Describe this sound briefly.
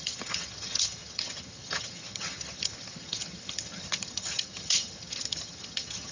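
Open wood campfire crackling, with irregular sharp pops.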